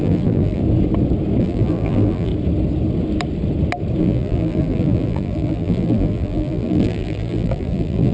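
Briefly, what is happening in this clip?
Mountain bike riding along a dirt and gravel track: a steady low rumble from the ride, with a few sharp clicks and knocks as the bike rattles over bumps.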